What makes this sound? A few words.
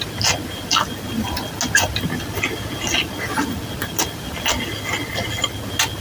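eating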